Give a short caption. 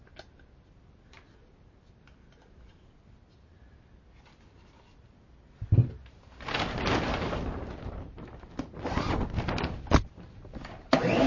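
Light clicks and knocks from handling and adjusting a small router, with a thump and rustling as it is carried to the board.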